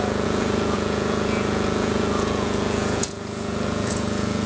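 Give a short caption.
A steady machine hum with a low, even drone, like a motor running.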